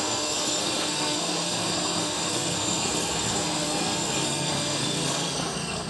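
Electric mixer-grinder motor running at high speed with a steady whine. It is switched off a little past halfway through, and the whine falls in pitch as the motor winds down.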